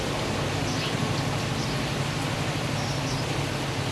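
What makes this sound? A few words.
background noise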